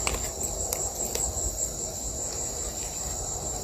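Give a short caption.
Crickets chirping steadily in a high, continuous drone.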